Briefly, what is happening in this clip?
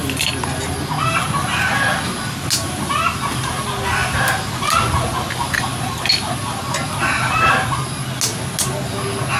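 Chickens clucking on and off in the background, with several sharp taps as eggshells are cracked with a knife over a steel bowl.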